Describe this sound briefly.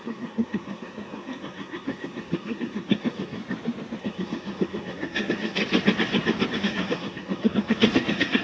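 Narrow-gauge steam tank locomotive working hard as it hauls a passenger train past, its exhaust beating in a fast, even rhythm.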